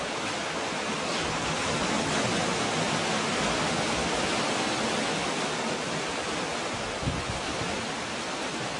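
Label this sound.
water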